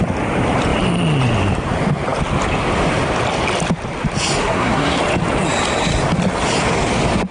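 Choppy sea water splashing and sloshing close by, under wind buffeting the microphone, in a steady loud rush that drops out briefly near the end.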